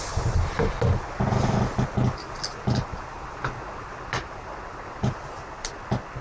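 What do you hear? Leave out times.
Handling noise.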